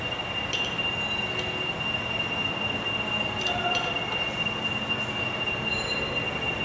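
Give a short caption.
A steady high-pitched whine over a constant noisy hum, with a few light metal clicks from a wrench being worked on a tractor's wheel nuts.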